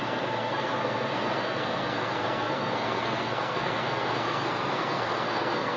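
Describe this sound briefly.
Diesel engine of a Mack boom crane truck running steadily while the crane hoists a heavy netted load.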